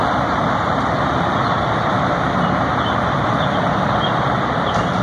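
Heavy fire truck's diesel engine running, with steady road noise and no siren.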